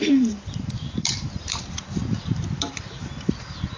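Aluminium V-Max energy-drink can being opened: a couple of sharp metallic clicks from the pull tab a little over a second in, with low knocking and handling noise as the can is lifted to drink.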